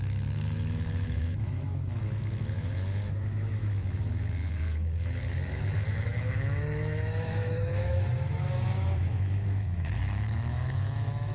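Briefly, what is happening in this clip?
Several demolition-derby compact cars with their engines revving up and down over a steady low drone, with a few knocks from cars hitting each other.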